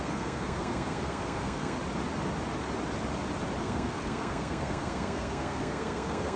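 Artificial rain from the Rain Room installation falling steadily onto a hard floor: an even hiss of pouring water with no breaks.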